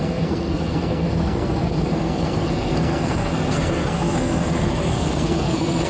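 Steady engine drone, an even low hum that holds unchanged over a rumble of noise.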